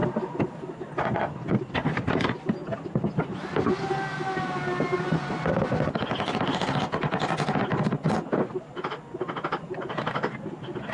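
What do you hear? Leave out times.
Hammer striking a wooden chair frame on a workbench: scattered knocks.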